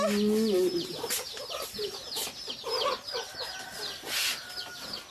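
Chickens: many small, quick, high peeps, with a few lower clucks among them, after a long drawn-out animal call fades out about half a second in.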